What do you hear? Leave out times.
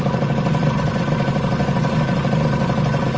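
Small two-stroke engine running steadily at a constant speed on a hydraulic-brake dyno, its note holding level without revving.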